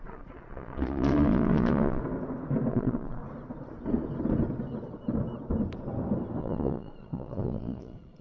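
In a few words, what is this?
thunder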